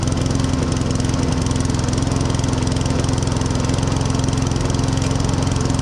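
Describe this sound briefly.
Champion rotary lawnmower's small petrol engine being pull-started: a couple of pulls.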